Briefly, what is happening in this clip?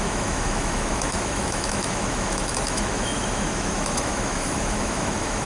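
Computer keyboard keys and mouse clicks in short scattered clusters of a few clicks each, over a steady faint hiss.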